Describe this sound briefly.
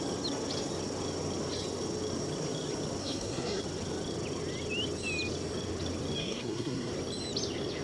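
Jungle ambience: scattered short chirps and gliding whistling calls over a steady high-pitched insect-like drone and a low noisy bed.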